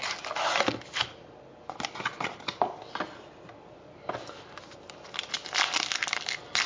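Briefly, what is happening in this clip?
Plastic wrap crinkling and tearing as it is peeled off a stack of trading cards.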